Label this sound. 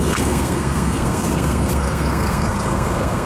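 water splashing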